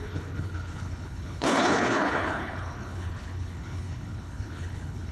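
A heavy gym weight dropped on the floor about one and a half seconds in: one loud slam that rings and echoes for about a second.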